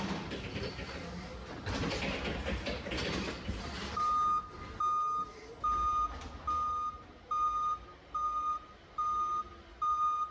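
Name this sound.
backup alarm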